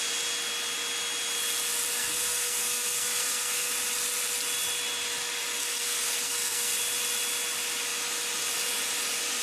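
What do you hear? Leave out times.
Vacuum cleaner running steadily with a high whine, its bare hose end sucking up a pile of dust and grit from a wooden floor.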